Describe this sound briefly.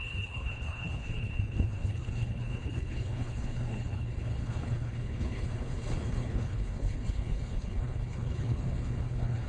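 Double-stack container well cars rolling past close by: a steady rumble of steel wheels on rail with clacking from the wheels.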